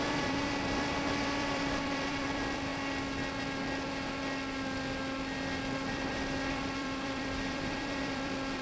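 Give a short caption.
RC model airplane's motor and propeller, heard from a camera mounted on the plane, running as a steady pitched drone over rushing air noise.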